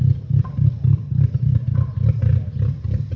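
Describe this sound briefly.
Volkswagen Jetta's engine running at low speed with a loud, uneven exhaust rumble as the car creeps forward.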